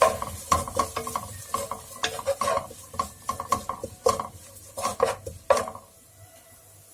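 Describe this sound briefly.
Wooden spatula stirring chopped green onions in melted butter, knocking and scraping quickly against a nonstick pot as they sauté over medium heat.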